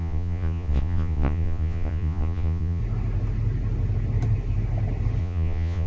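A steady low hum of machinery inside a cab, with scattered faint taps of a finger on a touchscreen display.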